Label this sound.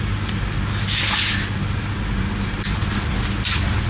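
paper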